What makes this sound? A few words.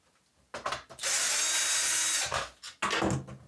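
cordless drill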